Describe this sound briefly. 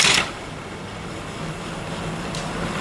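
Small electric motor and gears of a model locomotive whirring on the track.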